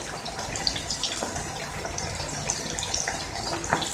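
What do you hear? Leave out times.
Marinated chicken pieces deep-frying in hot oil in an iron kadai: a steady bubbling sizzle with dense fine crackle.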